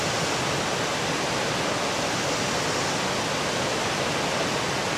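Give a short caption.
Steady rushing roar of a large waterfall and the rocky stream below it, an even, unbroken noise.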